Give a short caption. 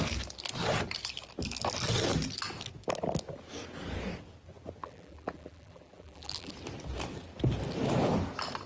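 Wall-to-wall carpet being trimmed and tucked along a baseboard with a carpet knife: irregular crunching and tearing as the blade slices through the carpet backing.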